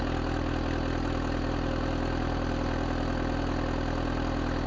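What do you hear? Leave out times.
Volvo BM 6300 backhoe loader's diesel engine running just after starting.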